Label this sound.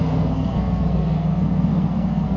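vehicle engine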